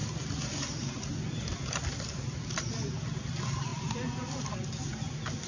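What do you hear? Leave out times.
Indistinct background voices over steady outdoor ambience, with a few sharp clicks and crackles.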